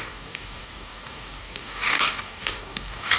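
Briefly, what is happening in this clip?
Tarot cards being dealt one at a time and laid face down on a tabletop, with the deck handled between deals: irregular light snaps and taps.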